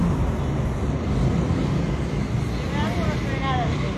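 Steady low rumble of street traffic and engines, with a distant voice heard near the end.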